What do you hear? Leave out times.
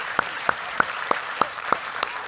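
Congregation applauding.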